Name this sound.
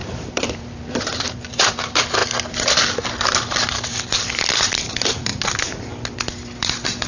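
packaging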